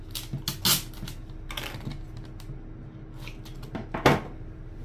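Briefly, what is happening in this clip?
Adhesive tape being pulled off the roll and torn in a few short rasping strips, among light handling clicks, as holes in a speaker cabinet are taped shut to make it airtight.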